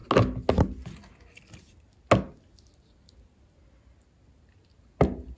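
A serving ladle scooping thick matar paneer curry and knocking against the bowl: two quick knocks near the start, one about two seconds in, and one near the end.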